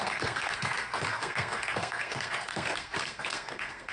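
Audience applauding, with one pair of hands clapping close by in a steady beat of about three claps a second; the applause fades toward the end.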